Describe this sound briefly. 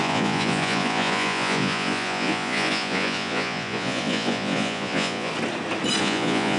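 Napa Valley Wine Train passenger cars rolling past while coming into the station, wheels rumbling and clattering over the rails.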